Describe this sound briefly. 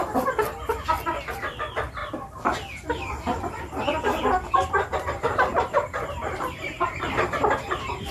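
A group of chickens clucking steadily as they feed, with scattered sharp taps of beaks pecking grain from a wooden trough.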